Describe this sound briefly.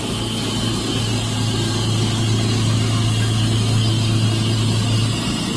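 Wood-Mizer LT70 band sawmill, driven by its Kubota 57 horsepower petrol engine, running a steady cut along a squared log. The engine note holds level.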